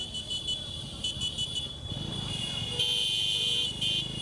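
A vehicle horn sounds and cuts off right at the start. Shrill high tones and street noise follow, with a low rumble from about two seconds in.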